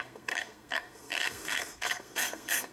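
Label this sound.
sucking tube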